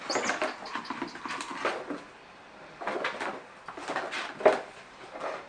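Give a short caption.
A cardboard box scraping and rattling on a tile floor as cats wrestle and pounce on it, in irregular bursts of knocks and scuffs with quieter pauses between.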